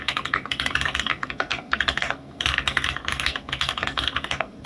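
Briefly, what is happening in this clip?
Continuous fast typing on a custom mechanical keyboard with Krytox-lubed Everglide Red V2 linear switches and Everglide V2 stabilizers in a polycarbonate case.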